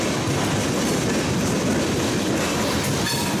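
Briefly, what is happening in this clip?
Freight train of covered hopper cars and tank cars rolling past close by: a steady rumble of steel wheels on rail.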